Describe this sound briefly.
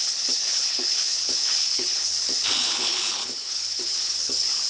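Lely Astronaut 4 robotic milking machine milking a cow: a steady hiss of vacuum air over a low hum.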